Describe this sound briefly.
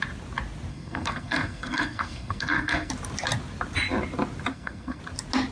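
Light plastic clicks and taps of tiny doll shoes being set into a small drawer of a plastic toy closet.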